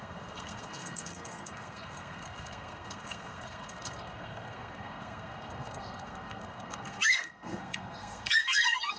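A chihuahua barking in high-pitched yaps: one sharp yap about seven seconds in, then two quick ones a second later, over a steady background hiss.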